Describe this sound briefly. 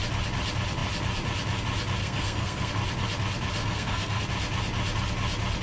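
Ceiling fan running with a sheet of paper held into its blades, each passing blade slapping the paper in a rapid, steady flutter over the motor's hum.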